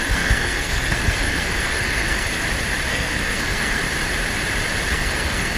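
Steady rush of a shallow, rocky stream running over stones.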